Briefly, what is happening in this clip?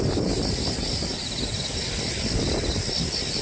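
Insects chirping in a high, pulsing drone over a low outdoor rumble.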